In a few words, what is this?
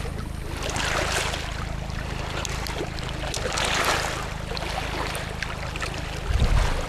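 waves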